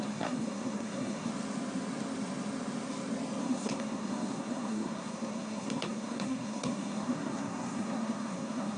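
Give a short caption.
Knife trimming beef steaks on a plastic cutting board: a handful of sharp clicks as the blade knocks against the board, over a steady low machine hum.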